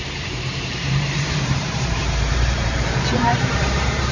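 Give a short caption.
A car engine idling.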